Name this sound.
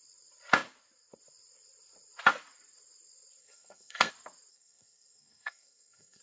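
wood knocking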